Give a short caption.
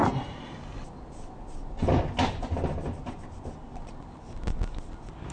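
Handling noise from wiping the bare cylinder head's gasket face with a microfibre cloth: rubbing and rustling with a few light knocks and clicks.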